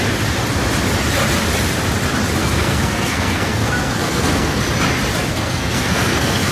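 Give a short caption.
Freight train of tank wagons rolling past close by: a loud, steady rumble of wheels on the rails that does not let up.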